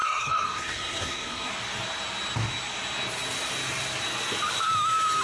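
Kitchen faucet running water into a stainless steel sink: a steady rushing hiss that gets brighter a little past halfway. One thump about two and a half seconds in, and a high wavering tone at the start and again near the end.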